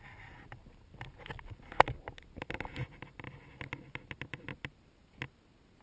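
Footsteps crunching on gravelly dirt: a string of short crunches and clicks, densest between about two and five seconds in, with one louder knock about two seconds in.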